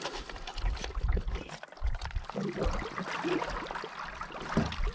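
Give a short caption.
Canoe paddle strokes in calm lake water: the blade dipping and pulling.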